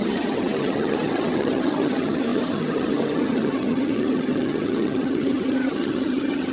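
Steady low rumble of outdoor background noise with no separate events, and a few faint high chirps now and then.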